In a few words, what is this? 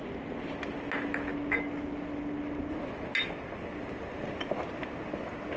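tea glasses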